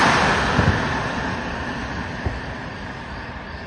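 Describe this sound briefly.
Distant aerial fireworks bursting: about half a dozen separate booms spread over the later part, with crickets chirping in a fast, even pulse beneath them.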